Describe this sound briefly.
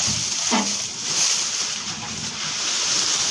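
Fire in a furnace under a large pot of milk, being stoked up.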